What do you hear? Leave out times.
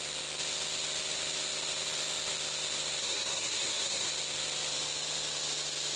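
Homemade elbow steam engine running on compressed air from a hand-held blow gun.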